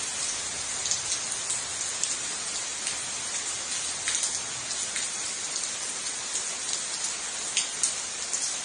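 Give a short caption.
Steady rain falling on a fish pond: an even hiss with scattered sharp ticks of single drops landing close by.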